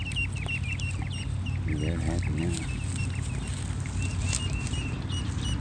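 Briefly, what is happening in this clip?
Ducklings peeping.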